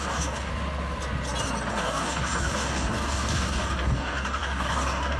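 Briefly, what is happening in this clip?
Heavy diesel earthmoving machinery running steadily: a low engine drone under a whine that drifts slowly up and down in pitch.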